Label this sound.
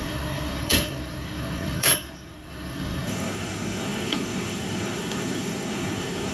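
chainsaw clutch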